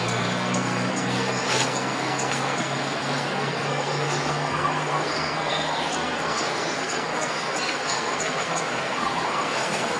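Outdoor forest ambience: a steady hiss with scattered high bird chirps and calls, and a low steady hum through the first half that fades out about halfway.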